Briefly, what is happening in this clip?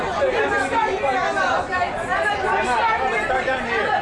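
Overlapping chatter of many voices, a press pack calling out over one another.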